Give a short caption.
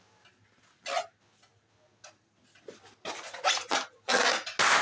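Latex balloons being squeezed and twisted by hand.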